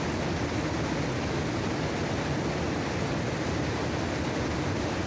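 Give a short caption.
Small waterfall and a fast, swollen stream rushing over rocks, a steady, unbroken rush of water. The stream is running high with spring snowmelt.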